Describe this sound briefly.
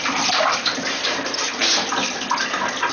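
Water splashing in a bathtub as a wet cat is washed by hand, with scattered sloshes.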